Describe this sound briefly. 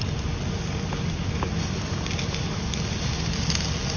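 Small wood fire crackling under a fish roasting on a stick skewer: scattered sharp pops and ticks over a steady low rumble.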